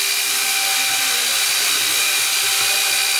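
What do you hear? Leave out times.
Metabo RW 18 LTX 120 cordless 18 V paddle mixer running steadily, its whisk paddle churning a sandy mix in a plastic drum: a constant motor whine over a hiss.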